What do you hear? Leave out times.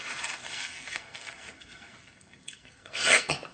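A person eating braised oxtail stew close to the microphone: chewing, lip smacks and wet mouth sounds.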